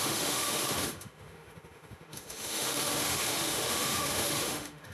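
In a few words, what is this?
sewing machine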